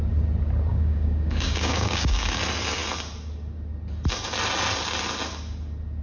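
Electric arc welding on steel: two short welds of about a second and a half each, crackling steadily, with a low hum underneath.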